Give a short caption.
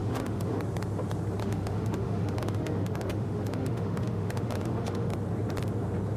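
A truck engine running steadily at idle, with a constant low hum, and many irregular sharp crackling clicks over it.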